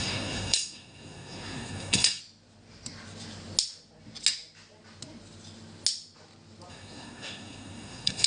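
Button-release automatic folding knife with a titanium frame, its spring-fired damascus blade snapping open and being clicked shut again and again: about six sharp, short metallic clicks a second or two apart, two of them doubled.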